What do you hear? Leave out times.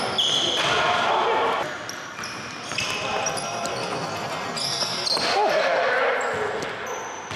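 Basketball bouncing on a hardwood gym floor during a full-court game, mixed with short high squeaks of sneakers and players' shouts, all echoing in a large hall.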